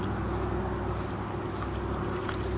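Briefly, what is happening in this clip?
A baitcasting reel being cranked steadily as a spinnerbait is retrieved, over a constant low rumble.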